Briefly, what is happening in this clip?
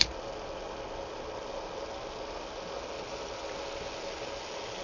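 Eating fish cake soup.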